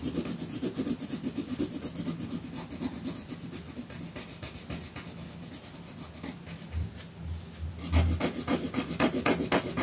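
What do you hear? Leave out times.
Coloured pencil shading on paper in rapid back-and-forth strokes, a faint steady scratching.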